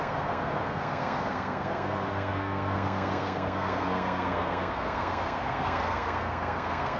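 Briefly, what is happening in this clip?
Steady road traffic noise from cars on a busy multi-lane road, with low engine hum that shifts in pitch as vehicles move.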